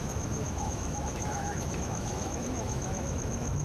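A cricket chirping steadily in a high, even pulse of about eight beats a second, over a low steady rumble and faint distant voices.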